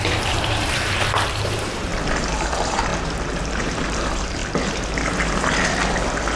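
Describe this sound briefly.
Tomato-based chicken and potato stew simmering in a frying pan, a faint bubbling hiss, with a wooden spoon stirring through it now and then; a few soft knocks of the spoon.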